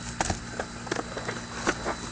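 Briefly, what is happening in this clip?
Steady room hum with scattered short crackles and clicks from a foil trading-card pack being handled in the hands.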